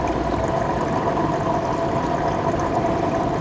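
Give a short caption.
Steady hum and water noise of an aquarium's pump or filter running, with a constant whine over it.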